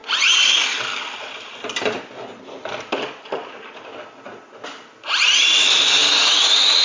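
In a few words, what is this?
quadcopter motors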